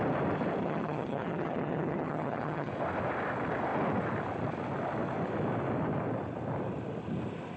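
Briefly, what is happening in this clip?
Motorcycle riding along a road.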